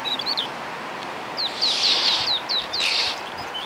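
Small songbird singing: scattered high chirps, then a quick run of about seven short sweeping notes, over a steady background hiss.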